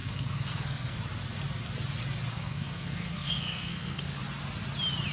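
Steady low rumble with a constant high hiss behind it. Two short, high chirps that fall in pitch come about three and a half and five seconds in.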